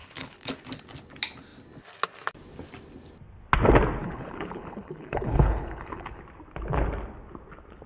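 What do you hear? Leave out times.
A water balloon bouncing and rolling on a hardwood floor: irregular dull thuds.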